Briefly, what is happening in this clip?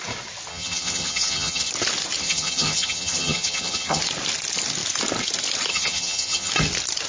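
Steady rustling and scraping with scattered small clicks and crunches of stones and dry debris underfoot during fence work.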